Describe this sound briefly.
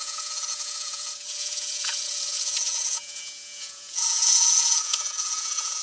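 Strip of 180-grit sandpaper pulled back and forth around a wooden axe handle, shoe-shine style.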